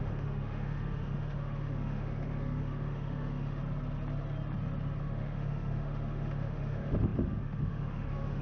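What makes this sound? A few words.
outboard motor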